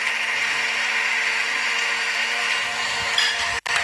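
Electric blender running steadily, churning grape juice and crushed ice into a slush. It cuts out near the end.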